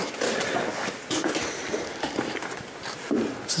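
Irregular footsteps and knocks on old wooden steps and boards: a handful of separate thumps spread across a few seconds.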